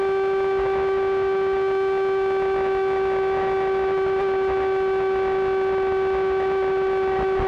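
Brushless outrunner motor driving an NQD 20 mm jet drive on an RC jet boat, whining at one steady high pitch at constant throttle, picked up very loud by the boat's onboard camera with water splash noise underneath.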